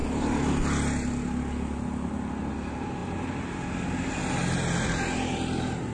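Motor traffic passing on a road, with a low engine hum and tyre noise swelling as vehicles go by, about a second in and again around five seconds in. A short knock comes about a second in.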